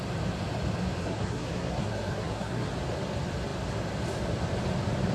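Seat Leon car driving slowly through floodwater: a steady low rumble of engine, tyre and water noise.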